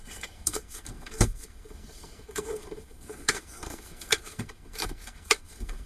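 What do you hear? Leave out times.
Kitchen knife slicing red peppers on a chopping board: irregular sharp taps of the blade on the board.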